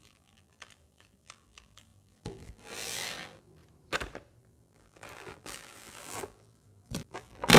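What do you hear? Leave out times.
Handling sounds of a small plastic handheld fan and its packaging: scattered sharp clicks and knocks.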